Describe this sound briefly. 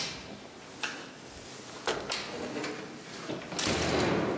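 Elevator's metal mesh cab gate being opened by hand at the landing: a series of sharp latch and interlock clicks and metal clatter.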